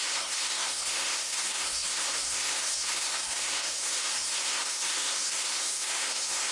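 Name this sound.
steam locomotive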